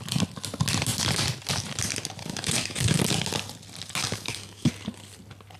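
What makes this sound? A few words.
chewing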